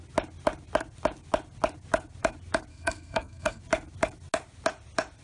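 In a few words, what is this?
knife chopping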